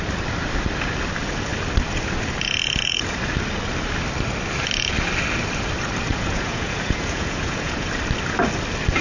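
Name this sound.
fishing reel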